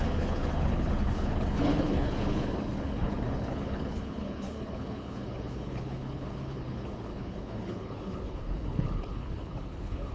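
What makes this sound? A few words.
vehicle engine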